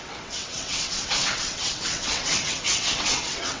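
Hands rubbing briskly over bare skin in quick, even strokes, about four a second, starting about half a second in: a vigorous massage rub to get the blood flowing.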